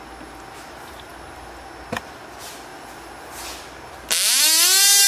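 Cox Tee Dee .010 model glow engine being spun over by an electric starter to start it. A loud, high-pitched buzzing whine starts suddenly about four seconds in and climbs quickly in pitch.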